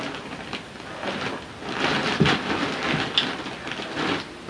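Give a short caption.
A calligraphy pen scratching across paper in a series of short, irregular strokes as letters are written or traced over.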